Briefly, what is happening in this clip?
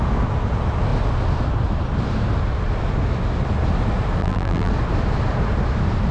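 A car driving at steady speed: continuous road and wind noise with a deep rumble and no change in level.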